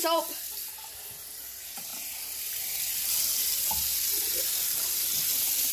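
Tap water running, growing louder about three seconds in, after a few short vocal sounds at the start.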